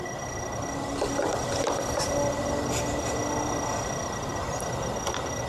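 A few light plastic clicks and taps, about one to two and a half seconds in, from a battery's pried-off vent-cap cover being handled. They sit over a faint steady background with a thin high-pitched tone.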